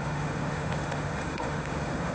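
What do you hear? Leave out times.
Rain falling, with scattered sharp raindrop ticks close by, over a low, steady mechanical hum.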